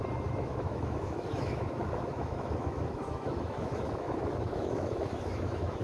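Motorcycle riding along at road speed: its engine running steadily under a rush of wind on the microphone.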